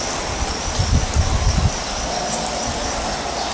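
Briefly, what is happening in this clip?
Outdoor ambience of insects trilling steadily at a high pitch.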